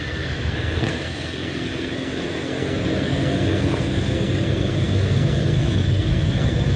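A motor vehicle engine passing close by, building in loudness over several seconds, loudest near the end, then easing off. A steady high drone sits underneath, and a sharp click comes right at the end.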